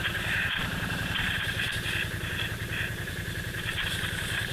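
Can-Am Outlander 500 ATV engine idling steadily, with a few light knocks.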